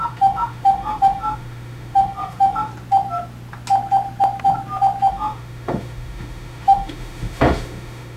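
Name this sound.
telephone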